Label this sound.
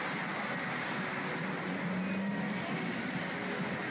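fountain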